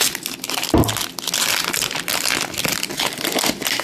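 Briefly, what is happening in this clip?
Foil wrapper of a Pokémon booster pack crinkling and tearing as it is ripped open by hand.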